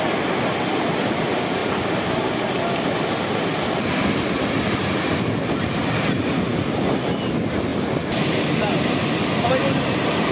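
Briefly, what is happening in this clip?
Sea surf breaking and washing in over rocks and sand: a loud, steady rush of waves.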